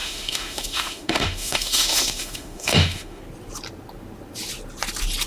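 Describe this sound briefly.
A trading card pack wrapper being torn open and crinkled by hand.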